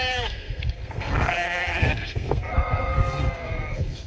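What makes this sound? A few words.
sheep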